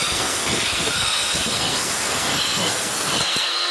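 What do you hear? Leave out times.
Evolution S355CPS cold-cut metal saw with its 355 mm steel blade. The motor runs with a steady high whine.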